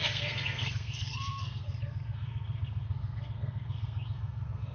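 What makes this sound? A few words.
goat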